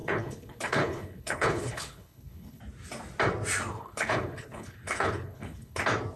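An uneven run of sharp clunks and knocks, each with a brief ring after it, bunched closely at times and spread out at others.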